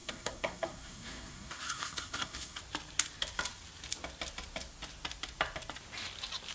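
Brush dabbing epoxy resin into wet carbon fibre cloth, making quick, irregular light taps and clicks.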